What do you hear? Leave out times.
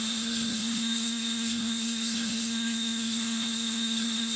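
Cordless drill running steadily as it spins the wire to twist it for a coil.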